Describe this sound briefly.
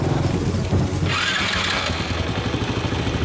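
Motorcycle engine running steadily at low speed as the bike rides up.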